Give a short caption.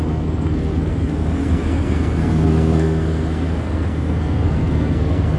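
A vehicle engine running at a steady speed over a constant low rumble of travel.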